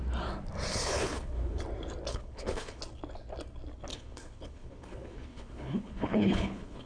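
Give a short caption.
Close-miked chewing and wet mouth sounds of a person eating jeera rice and curry by hand, with many small smacking clicks.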